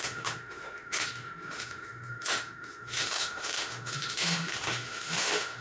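Foil trading-card pack wrapper being torn open and crinkled by gloved hands: a scattered series of sharp crackles, roughly one a second.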